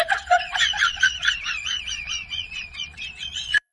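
A person laughing in rapid, high-pitched squealing bursts, about four a second, cut off abruptly near the end.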